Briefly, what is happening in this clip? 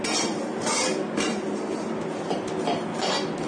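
Metal spatula scraping and knocking against a metal kadhai in irregular strokes as thin vermicelli is stirred and roasted in a little ghee.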